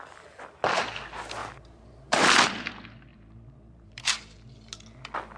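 A single 12-gauge slug fired from a Mossberg 500 pump shotgun, a sharp report with a short echoing tail about two seconds in. A softer thump comes about half a second in, and a single sharp click follows later.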